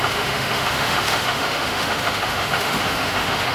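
A vehicle's engine running steadily at low speed in slow traffic, heard from inside the cabin through a dashcam microphone, along with even road and cabin noise.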